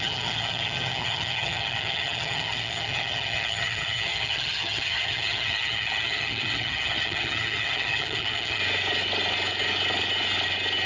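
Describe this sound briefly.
Truck-mounted borewell drilling rig running steadily: a low engine drone under a dense hiss of compressed air blasting water and rock cuttings out of the bore, the sign of a borehole that has struck plenty of water.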